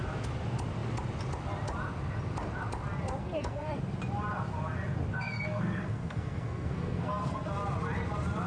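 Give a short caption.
Cleaver chopping through crisp-skinned roast pork onto a wooden chopping block.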